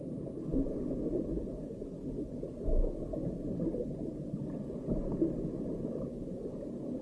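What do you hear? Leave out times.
Muffled underwater sound picked up by an underwater camera under lake ice: a dull, low rumble and gurgle that swells and fades irregularly.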